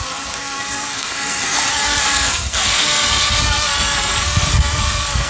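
Radio-controlled toy bulldozer's small electric drive motor and gearbox whining steadily as the model backs away from the dirt pile, with low rumbling bumps near the end.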